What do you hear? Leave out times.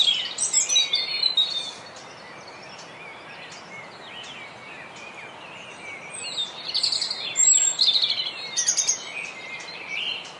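Small birds chirping and singing in bursts.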